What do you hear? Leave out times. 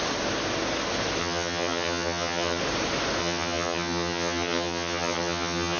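Steady rush of wind and churning wake water behind a moving tour boat.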